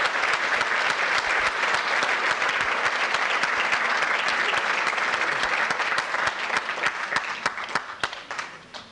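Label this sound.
applause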